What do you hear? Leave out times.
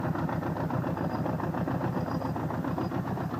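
Honda CB550's air-cooled inline-four engine running steadily, with a fast even pulse. Mixed in is a noise the owner traces by stethoscope to the cylinder-one area and takes for piston ring noise.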